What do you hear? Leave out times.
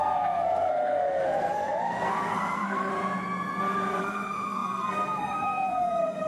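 Fire apparatus sirens wailing on an emergency run, two sirens overlapping.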